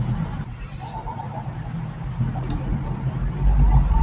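Low steady room hum with a couple of faint computer mouse clicks.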